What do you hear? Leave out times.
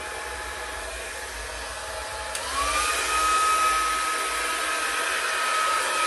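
Handheld hair dryer blowing a steady stream of air.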